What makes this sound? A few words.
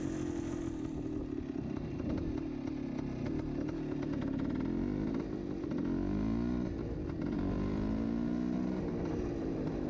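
motorcycle engine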